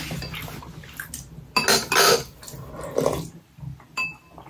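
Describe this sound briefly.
Metal spoons clinking and scraping against ceramic dishes during a meal: scattered sharp clinks.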